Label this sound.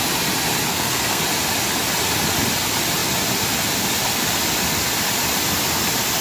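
floodwater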